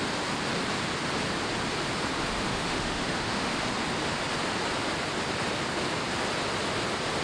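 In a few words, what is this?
waterfall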